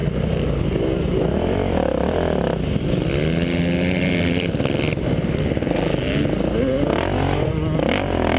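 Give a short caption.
Kawasaki KX450F dirt bike's 450 cc four-stroke single-cylinder engine running hard under racing load, its pitch rising and falling as the throttle is worked.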